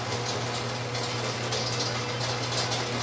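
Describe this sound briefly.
Horizontal metal-cutting bandsaw cutting through a block of aluminum: a steady motor hum under the continuous noise of the blade in the cut, starting abruptly a moment in.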